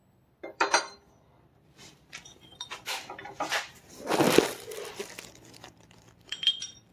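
Steel engine parts and press fixtures clinking and clattering as a piston's connecting rod is handled and set down on a metal press table. A ringing clink comes about half a second in, a longer scraping clatter follows around the middle, and another ringing clink comes near the end.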